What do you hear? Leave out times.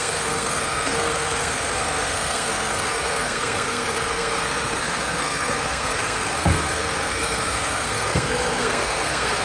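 Log-carriage sawmill running continuously: a steady whir of saw blades and drive motors as a log is fed through the saws.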